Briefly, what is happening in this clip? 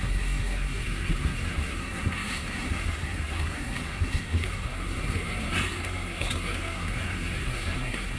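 Yamaha outboard motor running steadily at trolling speed, a low drone with a faint high whine, over the rush of water along the hull.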